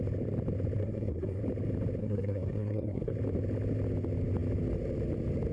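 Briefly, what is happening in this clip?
Dodge Brothers rat rod's engine, breathing through a home-built intake and Stromberg carburettors, running steadily as the car drives along.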